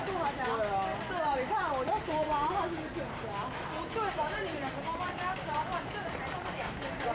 Kaohsiung Station, Kaohsiung - The channel to the station hall
高雄市 (Kaohsiung City), 中華民國, 1 February 2012, ~12:00